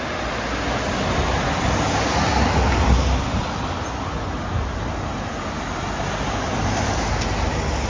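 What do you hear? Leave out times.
Street traffic.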